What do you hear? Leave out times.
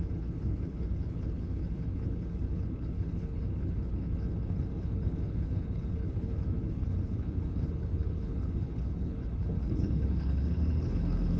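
MAN Lion's City LE city bus heard from inside while driving: a steady engine and drivetrain rumble with road noise.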